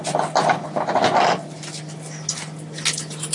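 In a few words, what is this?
tools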